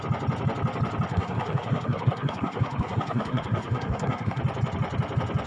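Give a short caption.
Small engine running steadily at an even speed, with a rapid, regular chugging beat.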